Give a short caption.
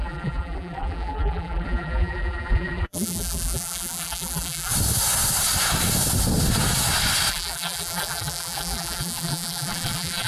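Compressed air hissing loudly and steadily from a hand-held air hose blowing dust and debris off the rebar mesh and formwork of a bridge deck slab.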